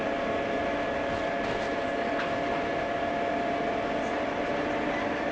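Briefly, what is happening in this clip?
MCW Metrobus double-decker under way, heard from inside the passenger saloon: the engine and drivetrain run steadily, a constant hum with a steady whine and no change in pace.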